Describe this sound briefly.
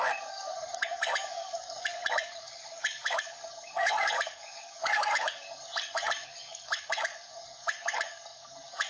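Common quail (batair) calls.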